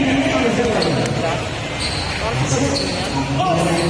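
Spectators in a crowded basketball gym talking and shouting, with a basketball bouncing on the court.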